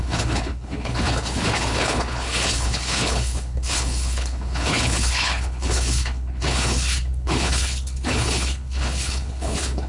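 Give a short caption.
Short straw hand broom sweeping a concrete doorstep.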